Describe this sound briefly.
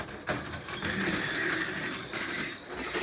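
Tamiya Mini 4WD cars running on a plastic track: small electric motors and gears whirring steadily.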